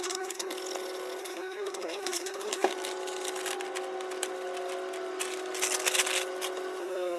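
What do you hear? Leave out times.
Paper rustling and crinkling, with small clicks and taps, as a sheet of wallpaper is handled and wrapped around a canvas frame, over a steady hum.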